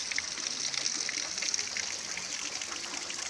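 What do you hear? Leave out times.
Water splashing steadily down a small rock waterfall into a pool, a continuous gushing trickle with fine droplet splashes.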